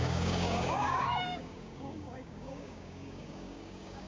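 A road vehicle's engine passing close by, loud for the first second and a half with a brief rise and fall in pitch as it goes, then fading to quieter street noise with voices.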